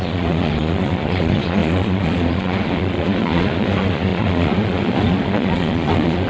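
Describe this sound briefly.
Passenger train running, heard from inside the carriage through an open barred window: a steady rumble with irregular clacks of the wheels over rail joints and points.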